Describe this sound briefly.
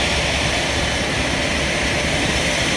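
Airbus A321-211's CFM56 turbofan engines running at taxi idle close by: a steady rush with a high whine over it.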